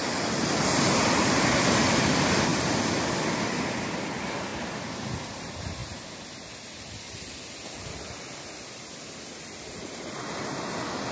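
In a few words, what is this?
ocean waves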